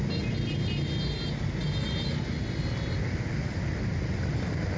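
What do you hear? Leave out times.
Motorbike and car traffic on a wet road, with a steady low engine rumble and tyre noise.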